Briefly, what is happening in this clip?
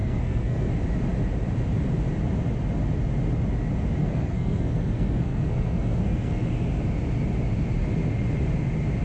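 Steady rumble of a Nozomi Shinkansen bullet train running at speed, heard from inside the passenger cabin while it passes through a tunnel.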